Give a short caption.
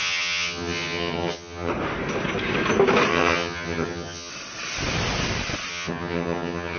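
PET bottle stretch blow moulding machine running.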